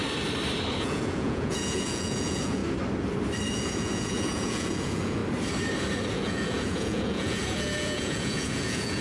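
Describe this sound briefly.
Freight train of autorack cars rolling past: a steady rumble of steel wheels on rail with high-pitched wheel squeal that comes and goes as the cars take the curve.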